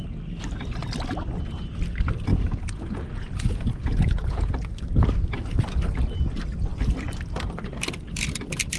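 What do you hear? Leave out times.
Wind rumbling on the microphone and waves lapping against the hull of a bass boat rocking on choppy water, swelling and easing unevenly.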